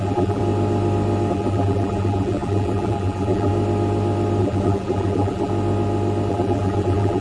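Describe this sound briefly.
Steady electrical hum of a running HP 9825B desktop computer, its cooling fan and power supply running while it works through a prime-number program.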